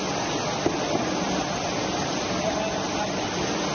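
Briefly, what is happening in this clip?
Steady running noise of a screen printing line's belt conveyor and machinery: an even noise with no distinct strokes or rhythm.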